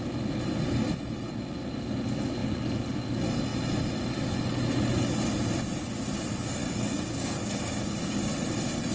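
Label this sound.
combine harvester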